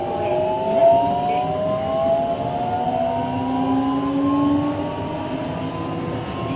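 Kanazawa Seaside Line 2000-series train accelerating: the whine of its Toyo IGBT-VVVF inverter and traction motors rises steadily in pitch as several parallel tones over steady running noise.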